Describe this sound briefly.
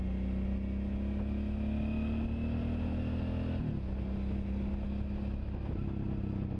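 Suzuki V-Strom DL650's V-twin engine under way.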